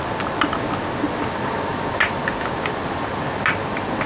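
A few short, sharp clicks from a cheap pen-style laser pointer being handled and tried, the two loudest about two and three and a half seconds in.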